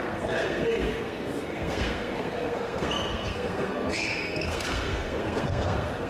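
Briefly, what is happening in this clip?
Indistinct voices echoing in a large sports hall, with scattered sharp knocks and thuds from badminton play on a neighbouring court.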